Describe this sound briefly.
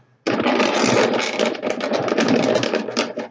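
Clear adhesive tape being pulled off the roll in crackling stretches and pressed onto a crinkling plastic snack bag to seal it shut.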